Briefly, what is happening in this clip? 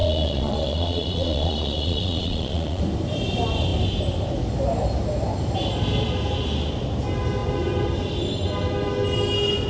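Busy city road traffic.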